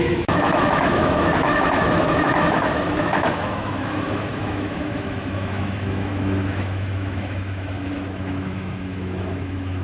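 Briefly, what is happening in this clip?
A Sydney Trains A-set Waratah double-deck electric train runs past close by, its wheels clattering over the rail joints under a steady hum and whine from its drive.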